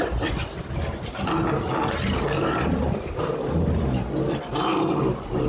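Rottweilers growling in play: a run of irregular, rumbling growls, loudest about five seconds in.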